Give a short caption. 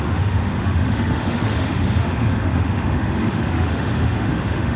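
Intermodal freight train's loaded double-stack well cars rolling past: a steady noise of steel wheels on rail.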